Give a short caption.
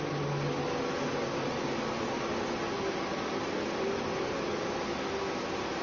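Interior noise of a city transit bus under way: a steady mechanical drone and hum from the engine, running gear and ventilation.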